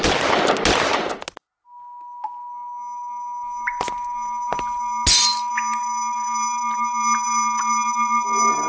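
A burst of rapid gunfire cuts off suddenly about one and a half seconds in. A steady high-pitched pure tone then fades in and holds, with a faint low hum under it and a few single sharp shots or knocks.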